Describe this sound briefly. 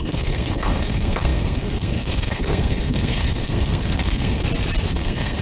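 Egg fried rice sizzling in a frying pan as a slotted spatula stirs and turns it. A steady hiss is broken by scattered sharp clicks of the spatula against the pan.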